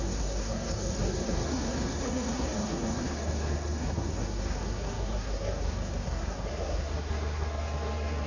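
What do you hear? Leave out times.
Nepal Railway diesel multiple unit standing at the platform with its diesel engine running.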